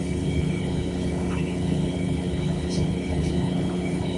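Steady low electrical or machine hum made of several steady tones, with a couple of faint ticks about three seconds in.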